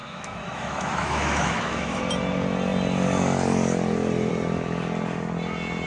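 A motor vehicle engine running, growing louder over the first three seconds, then falling slightly in pitch and settling to a steady run.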